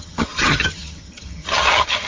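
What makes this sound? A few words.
kindling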